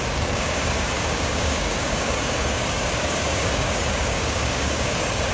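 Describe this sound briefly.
Water pouring over a low concrete weir and rushing through the shallow channel below.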